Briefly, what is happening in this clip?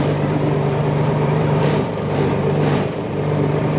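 Grass chopper driven by a small 5.5 hp petrol engine, running steadily at a fixed speed with its cutter whirring.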